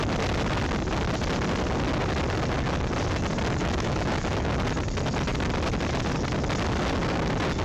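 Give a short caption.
Motorboat engine running steadily, with wind on the microphone, as one loud unbroken noise.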